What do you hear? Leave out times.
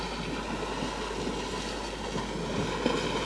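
African elephants wading and bathing in a shallow waterhole, water sloshing and splashing continuously.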